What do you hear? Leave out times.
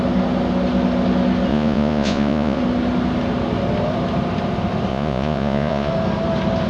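Cabin noise of an Iveco Crossway bus under way: the engine and tyres give a steady drone.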